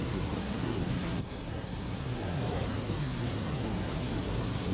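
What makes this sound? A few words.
waterfall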